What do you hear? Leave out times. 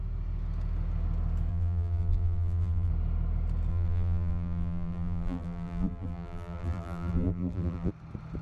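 School bus diesel engine idling steadily.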